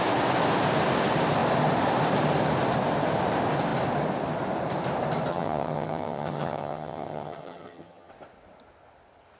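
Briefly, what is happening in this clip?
Locomotive-hauled passenger train with double-deck coaches crossing a steel truss railway bridge.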